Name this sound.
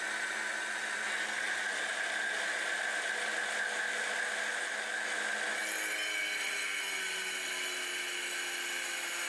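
rock saw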